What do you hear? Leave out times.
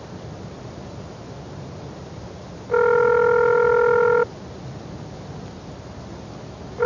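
Telephone ringback tone heard through a mobile phone's earpiece while a call rings unanswered.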